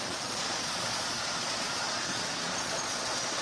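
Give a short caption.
Toy electric trains running on metal track.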